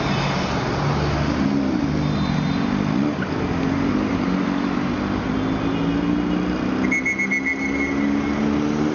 Av. Rio Branco, RJ. - Av. Rio Branco
Av. Rio Branco, height Teatro Municipal. -- Av. Rio Branco, altura do Teatro Municipal.